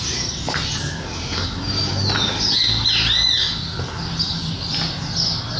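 Birds calling outdoors: a short run of whistled, arching, gliding notes near the middle, over faint open-air background with a few light clicks.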